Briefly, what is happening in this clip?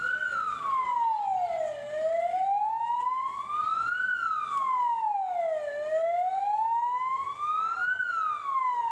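Emergency vehicle siren wailing.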